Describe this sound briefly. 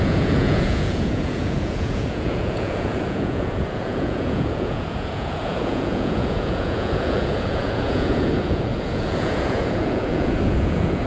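Heavy ocean swell breaking and washing over coastal rock ledges, a continuous rush of surf with several louder breaks, and wind buffeting the microphone.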